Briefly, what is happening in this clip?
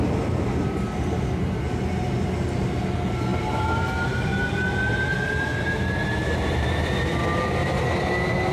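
Tokyo Metro 17000-series train heard from inside a motor car: a steady rumble of wheels on track under the whine of its Hitachi SiC-VVVF inverter and traction motors.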